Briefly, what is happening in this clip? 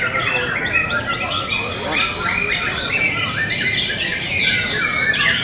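White-rumped shamas singing, several at once: a dense, unbroken mix of whistles, trills and chattering calls.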